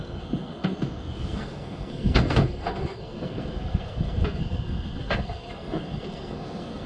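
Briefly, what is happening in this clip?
Steady rushing of a gas-heated soldering iron's burner, with irregular light clicks and scrapes of the hot iron and tin solder rod on zinc sheet as a vertical gutter seam is soldered.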